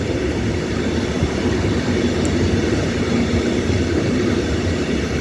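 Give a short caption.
Freight trains rolling past close by: the wheels of a long container train's flat wagons rumble and clatter steadily over the rails.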